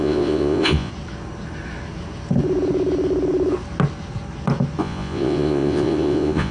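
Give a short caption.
Facebook Messenger outgoing call ringing on a phone speaker, unanswered.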